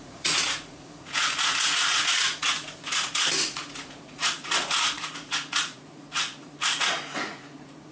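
2x2 speed cube turned very fast in a speedsolve: a dense run of sharp plastic clicks, framed by a hard keyboard key hit about half a second in that starts the timer and another about three and a half seconds in that stops it. Shorter bursts of cube turning follow.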